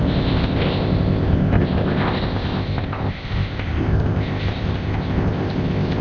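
Loud, steady wind buffeting a GoPro's microphone as the skier runs downhill on snow.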